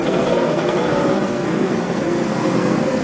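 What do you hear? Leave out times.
Steady city street traffic noise, with a motor vehicle's engine running nearby.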